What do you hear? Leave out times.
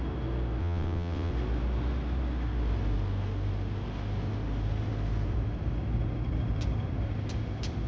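Steady traffic at a busy intersection: a low rumble of bus and car engines and tyres.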